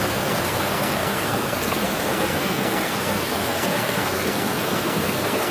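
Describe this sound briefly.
Steady rush of running water, like a forest stream.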